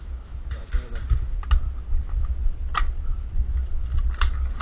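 Scattered sharp clicks and snaps of movement through dry leaf litter and gear handling, the strongest about two and a half seconds in and a few more near the end, over a low rumble of handling noise on a body-worn action camera.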